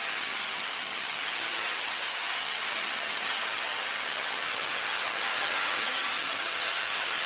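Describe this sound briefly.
HO scale model train running along the layout's track, its wheels and motor making a steady hiss.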